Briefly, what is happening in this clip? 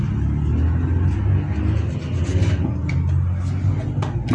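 A wooden block rubbed by hand back and forth over a wooden board, scraping, over a steady low rumble.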